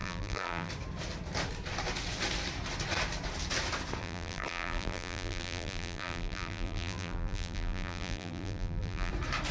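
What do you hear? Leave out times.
Scattered sharp clicks and rustles from hands handling bundles of incense sticks and plastic packets, about eight separate sounds.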